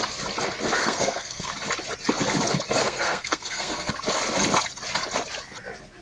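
Wet grey cement mix being stirred with a wooden stick in a large metal pot: irregular sloshing and scraping with short knocks of the stick against the pot.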